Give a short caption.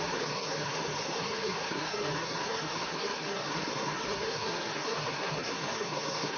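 Electric stand mixer running steadily at one constant speed, with a whisk whipping egg whites (albumin) for marshmallow.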